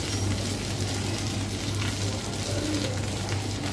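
Spice-coated climbing perch (koi) sizzling steadily as they fry in mustard oil in an open pan, with a fine crackle and a steady low hum underneath.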